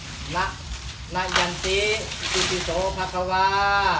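A man chanting a Thai-Pali incantation (katha) in long, drawn-out pitched phrases with short breaks between them. The words ask leave to cut an elephant's tusks. A steady hiss runs underneath.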